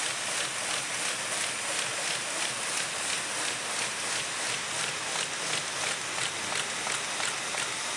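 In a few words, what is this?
paper folder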